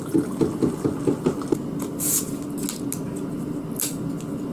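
Hot water poured from a kettle onto udon noodles in a plastic takeaway container, going in with quick glugs for about two seconds. Then a short rustle and a sharp crack about four seconds in, as disposable wooden chopsticks are snapped apart.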